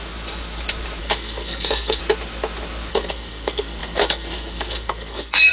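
Irregular light clicks and taps of a screwdriver working screws out of an LCD monitor's metal frame. Near the end comes one sharper metal clink that rings on briefly.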